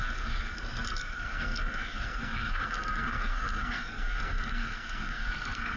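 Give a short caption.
Steady rumbling background noise with scattered light clicks and clinks of carabiners and rope rigging being handled on a climbing belt.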